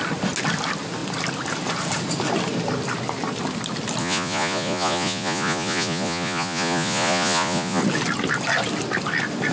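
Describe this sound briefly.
White domestic ducks quacking now and then.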